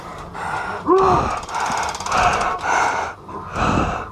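Heavy, rapid breathing close to the microphone, with a short gasp about a second in. A brief rapid rattle of ticks follows the gasp.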